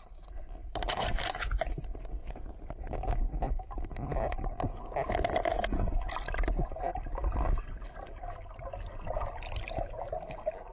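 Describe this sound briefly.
Underwater bubbling and gurgling with scattered clicks and knocks.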